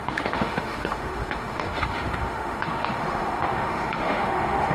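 Airbus A340-500 approaching to land, its four Rolls-Royce Trent 500 engines a distant rumble with a faint steady hum that slowly grows louder. About a dozen sharp, irregular clicks sound over it and are the loudest sounds.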